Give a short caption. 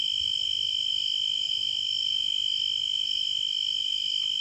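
Crickets trilling steadily in two pitches, a lower one and a higher one.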